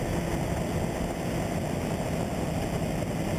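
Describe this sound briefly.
Mazda Miata's four-cylinder engine at highway cruise, heard under a loud, steady rush of road and wind noise; the engine hum holds steady, shifting slightly in pitch a couple of times.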